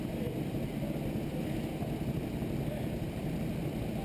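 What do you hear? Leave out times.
Go-kart engines idling steadily and loudly, with no revving.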